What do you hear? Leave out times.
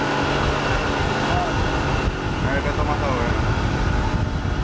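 Boat engine running steadily under way, with rushing water and wind noise.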